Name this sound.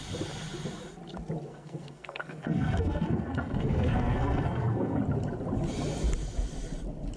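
scuba regulator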